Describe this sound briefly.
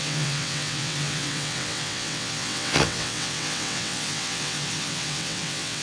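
Heavy rain pouring down, heard through a window as a steady hiss that swells a few times.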